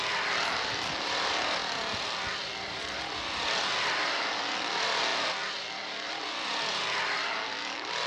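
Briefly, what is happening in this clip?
A chainsaw engine revving over and over.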